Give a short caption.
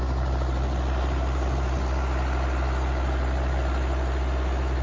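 Robinson R22 Beta II helicopter running on the ground at idle.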